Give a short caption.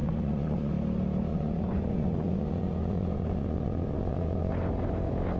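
Motor scooter's engine running steadily while riding along a road.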